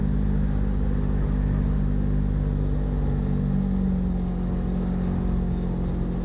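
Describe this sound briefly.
Polaris RZR XP1000 side-by-side engine running steadily while cruising on a gravel road.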